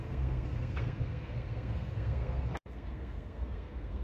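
Steady low rumble and hiss heard inside a Ferris wheel cabin as it moves, with a brief cut-out to silence just before three seconds in.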